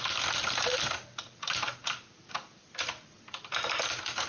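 Typing on a computer keyboard: quick runs of key clicks in bursts, with short pauses between them.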